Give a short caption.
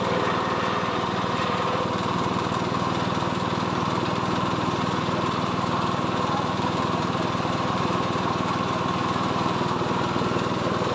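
Small engine running steadily under load, driving the stripping drum of an abaca decorticating machine.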